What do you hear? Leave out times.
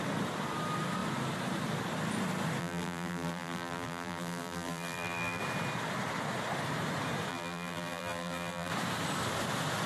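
Dense rush-hour road traffic: a steady wash of engines and tyre noise.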